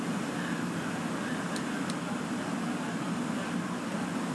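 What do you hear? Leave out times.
Steady engine drone of machinery running at the scene.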